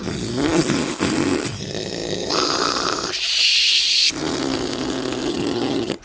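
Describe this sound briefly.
A man imitating a blowtorch flame with his mouth.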